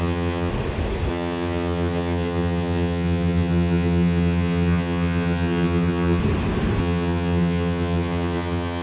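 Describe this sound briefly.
Airbus A330-243 airliner on final approach.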